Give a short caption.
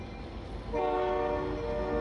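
EMD GP-series diesel locomotives passing close by, engines running and wheels rolling over the rails, with a bell ringing in quick even strokes.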